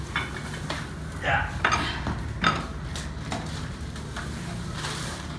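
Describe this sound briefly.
Irregular metallic clinks and knocks of lug nuts and a lug wrench as a wheel is fitted back onto the hub and its nuts are run on and snugged.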